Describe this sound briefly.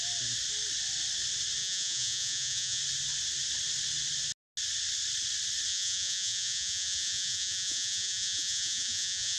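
Loud, steady, high-pitched chorus of insects droning without a break.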